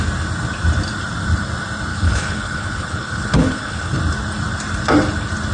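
A metal utensil knocks and clinks against a cooking pot three times, each knock ringing briefly, over a steady low hiss while french fries are fished out of the pot.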